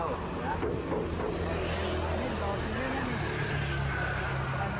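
Road traffic on the street alongside: vehicle engines running and passing, a steady low hum that shifts in pitch around the middle, with a faint whine near the end.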